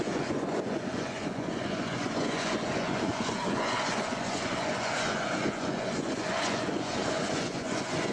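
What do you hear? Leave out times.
Tractor diesel engine running steadily under load, pulling a plough through the soil.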